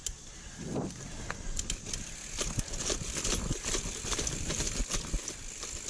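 Mountain bike rolling fast on a dirt trail: tyres rumbling, the bike clattering and rattling over roots and bumps, with wind buffeting the microphone.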